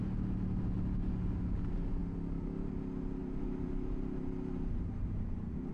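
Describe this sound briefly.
Motorcycle engine under way, its revs repeatedly dropping at gear changes and climbing again.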